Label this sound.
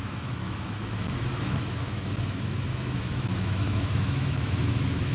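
background noise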